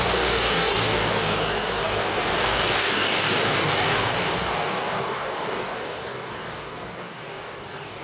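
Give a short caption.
Road traffic passing close by.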